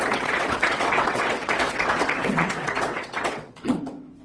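Audience applauding, many hands clapping together, then dying away about four seconds in.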